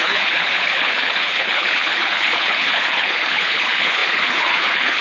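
Small waterfall pouring over rock right at the microphone: a loud, steady rush of falling water.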